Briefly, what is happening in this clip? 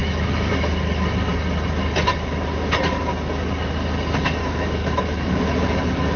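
Railroad speeder running along the track: a steady low engine drone with wheels clicking and clattering over the rail joints.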